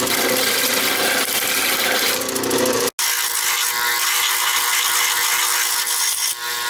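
Bench disc sander running with a steady motor hum and a rubbing hiss as a plastic hatchet grip is held against the sanding disc. The sound breaks off abruptly about two and a half seconds in and starts again at once with a slightly different hum, then breaks off again near the end.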